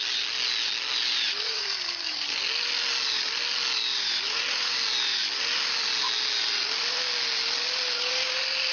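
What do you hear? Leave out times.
Angle grinder with a sanding disc smoothing a steel machete blade.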